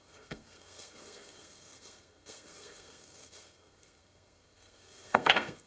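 Hands working self-adhesive foam weatherstripping onto the edge of a wooden plate on a workbench: faint rustling and light taps. Near the end comes a short, louder burst of handling noise as the plate is pressed down and shifted on the bench.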